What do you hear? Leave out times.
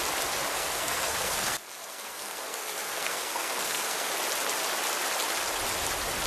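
Steady heavy rain, a dense even hiss.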